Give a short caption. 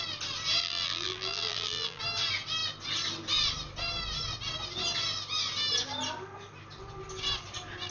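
Zebra finches calling and chattering.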